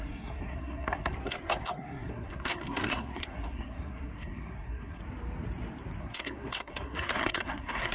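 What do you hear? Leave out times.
Outdoor flea-market ambience.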